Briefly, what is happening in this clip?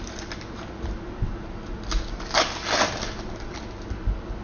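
A foil pack of 2014 Panini Prizm football trading cards is handled and opened.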